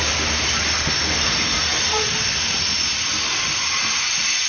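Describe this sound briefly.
Coal train's hopper cars rolling past, steel wheels on the rail giving a steady high hiss and squeal.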